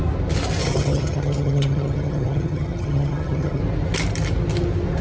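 A plastic spice packet crinkling as it is handled, with faint scattered crackles and one sharp crackle about three and a half seconds in, over a steady low hum.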